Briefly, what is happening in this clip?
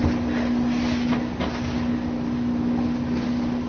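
A steady low hum, like a small motor or appliance running, with scattered light clicks and knocks over it.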